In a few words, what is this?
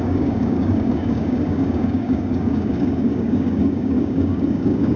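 race car engine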